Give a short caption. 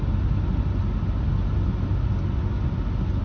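Steady low mechanical hum, even in level, with a faint steady tone in it.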